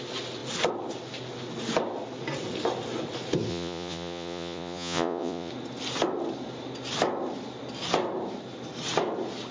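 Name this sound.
knife chopping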